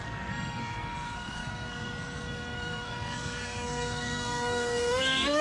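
Electric motor and propeller of a foamboard RC plane in flight, a steady whine that climbs in pitch and grows louder in the last second as the throttle is opened after a glide.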